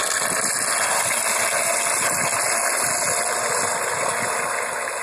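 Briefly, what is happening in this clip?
Electric motor and propeller of a homemade radio-controlled carp bait boat running as the boat drives away across the water.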